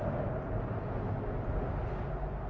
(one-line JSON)
{"title": "berlin, bundesplatz: unter autobahnbrücke - the city, the country & me: under motorway bridge", "date": "2013-04-10 11:42:00", "description": "strange and unfriendly place: unlighted parking under motorway bridge, suburban train arrives at the station close to the bridge\nthe city, the country & me: april 10, 2013", "latitude": "52.48", "longitude": "13.33", "altitude": "43", "timezone": "Europe/Berlin"}